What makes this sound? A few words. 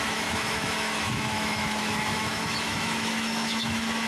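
machine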